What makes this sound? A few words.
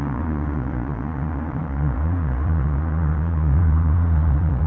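engine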